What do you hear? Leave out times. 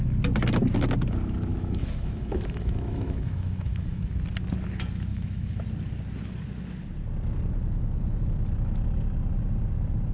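Fishing boat's engine running steadily with a low hum.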